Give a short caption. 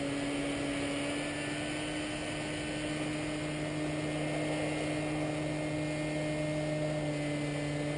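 Distant paramotor engine running: a steady hum that shifts a little in pitch now and then.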